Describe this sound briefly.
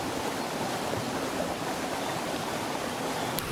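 Shallow, rocky mountain stream rushing and babbling over stones.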